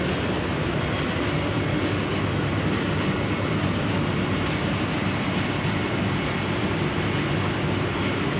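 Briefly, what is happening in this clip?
Ship's engine-room machinery running: a loud, steady mechanical din.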